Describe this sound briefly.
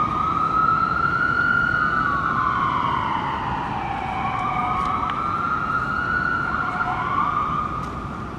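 Ambulance siren on an emergency run.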